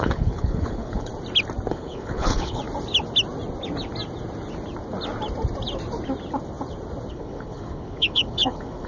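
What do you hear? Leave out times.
Isa Brown hens clucking and giving short high peeps now and then. Scattered knocks and rustles come from the birds being handled.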